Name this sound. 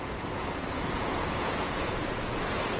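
ocean waves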